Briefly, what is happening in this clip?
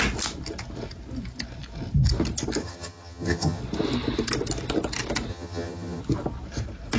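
Irregular light clicks, taps and scrapes of an opened fourth-generation iPod's parts being handled by hand as its hard drive and ribbon cable are fitted back and the case is pressed together. A few clicks stand out sharper.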